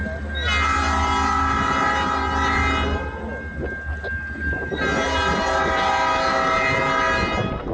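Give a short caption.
Diesel freight locomotive sounding its air horn for grade crossings over the steady low rumble of its engine.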